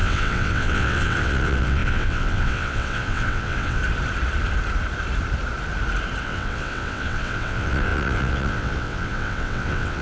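Wind rumbling on the microphone, with a steady high-pitched hum alongside it.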